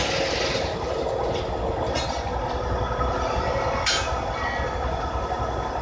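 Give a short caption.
Sawmill steam engine running, its exhaust beating fast and evenly up the smokestack.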